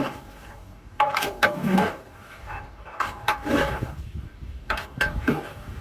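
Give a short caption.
A long metal ladle scraping and knocking against the inside of a large brass cooking pot (pital handi) while a big batch of raw mutton is stirred.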